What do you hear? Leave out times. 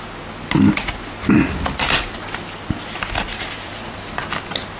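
Small clicks, taps and scrapes of fingers and a plastic pry tool on a laptop RAM module as the SO-DIMM is released and pulled from its slot in a MacBook Pro.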